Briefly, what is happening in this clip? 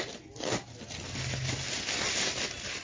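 Gift wrapping being torn and crinkled open by hand.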